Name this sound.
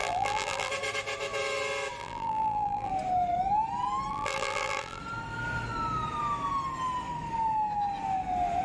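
fire engine siren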